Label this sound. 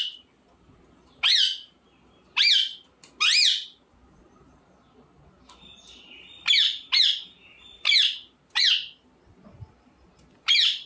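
parakeet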